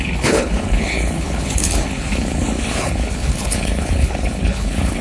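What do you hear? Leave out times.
Black cat purring softly and steadily as it is stroked under the chin.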